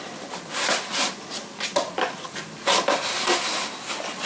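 Cardboard inner tray of a boxed diecast toy set being slid out of its card outer box: faint scraping and rustling of card with a few light clicks.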